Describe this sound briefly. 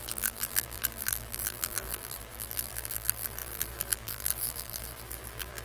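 Rapid, irregular wet clicking of a metal tongue ring against the teeth, made right at a microphone held to the mouth behind a face mask.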